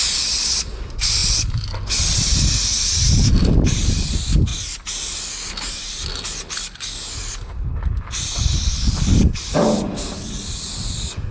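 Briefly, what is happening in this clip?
Aerosol spray paint can hissing in short puffs and longer sprays, stopping and starting many times.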